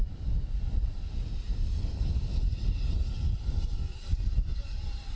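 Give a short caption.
Loud, uneven low rumble of a railway train on the move, with no clear beat.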